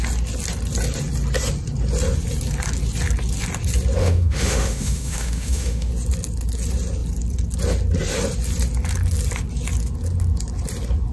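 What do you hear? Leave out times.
Small pieces of bar soap being crushed and crumbled between the fingers.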